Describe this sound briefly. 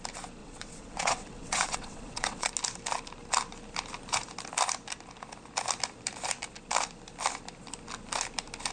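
Plastic face-turning octahedron puzzle being turned by hand in quick runs of layer turns, its pieces clicking and clacking irregularly.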